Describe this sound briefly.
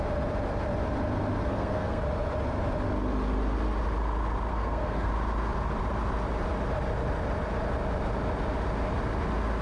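Motor vehicle driving steadily, a continuous low engine and road rumble.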